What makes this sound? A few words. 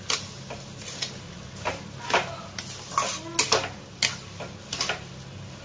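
spatula stirring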